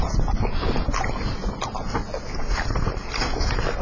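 Pen writing on paper: irregular short scratching strokes, after a sharp click at the start.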